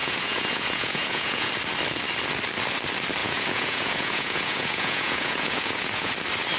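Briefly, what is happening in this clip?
Steady rain falling, a continuous hiss with no words.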